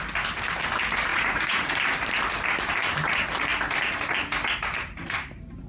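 Audience applause: many hands clapping quickly and densely, dying away near the end.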